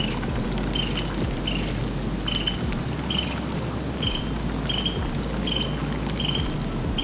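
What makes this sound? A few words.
animal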